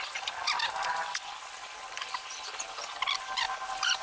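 Wooden stick stirring thick grey paint in a plastic bucket, scraping the bucket's sides with a few short squeaks.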